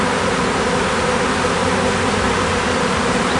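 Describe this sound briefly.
Steady buzzing hum of a honeybee swarm as it is being hived, with many bees flying around the hive box.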